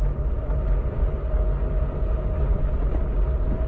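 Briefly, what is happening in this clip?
Wind noise on the microphone and tyre-on-road noise from a moving RadWagon 4 electric cargo bike, heaviest in the low range, with a steady thin tone running through it.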